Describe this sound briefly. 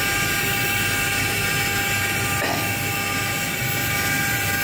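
CNC router spindle motor running steadily with a fine engraving bit carving a relief into wood, giving a constant whine of several tones over the cutting noise.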